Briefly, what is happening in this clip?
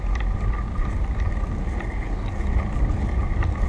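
Wind noise on a moving action camera's microphone.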